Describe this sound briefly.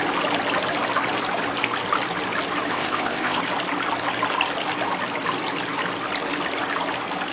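Shallow stream running over a bed of cobbles and rocks, a steady rushing trickle of water.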